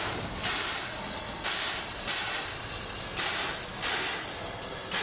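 Steam locomotive No. 8630 (JNR Class 8620) giving off rhythmic bursts of steam hiss as it stands on the turntable. There are seven bursts in uneven pairs, each about half a second long.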